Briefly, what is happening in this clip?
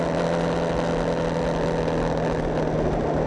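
Motorcycle engine running steadily on the move, with wind and road noise.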